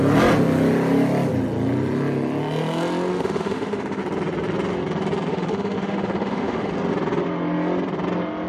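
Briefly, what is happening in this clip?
Aprilia MotoGP bike's V4 racing engine running at a fast warm-up idle, loud and lumpy.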